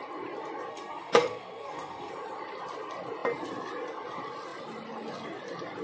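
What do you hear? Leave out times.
A wooden spatula stirring vegetables through a thickening cornstarch sauce in a stainless steel pot: a wet, squishing stir over a steady simmer, with a few knocks of the spatula against the pot.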